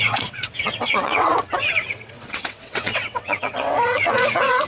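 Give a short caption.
Chickens clucking: three runs of wavering calls with short pauses between them.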